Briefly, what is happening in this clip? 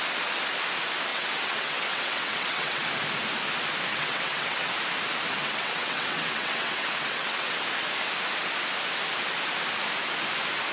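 Steady rain falling, an even hiss that neither builds nor fades.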